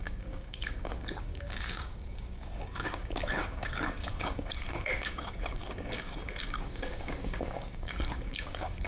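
Chewing and crunching of crispy fried fritters with rice: a dense, irregular run of crackles and wet mouth clicks.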